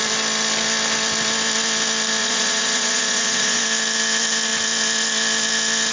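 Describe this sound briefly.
Tractor diesel engine running steadily, its sound sped up by fast-motion playback into a steady high-pitched whine.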